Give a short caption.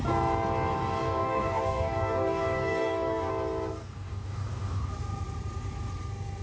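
Freight train's diesel locomotive sounding its multi-tone air horn in the long, long, short, long grade-crossing signal.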